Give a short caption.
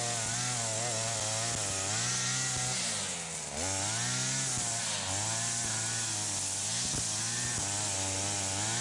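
Backpack petrol brushcutter running at working speed while cutting tall grass.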